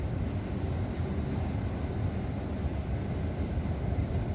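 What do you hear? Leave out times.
Steady low mechanical rumble of a railway station.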